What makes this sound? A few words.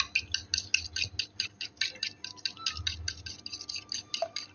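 egg beating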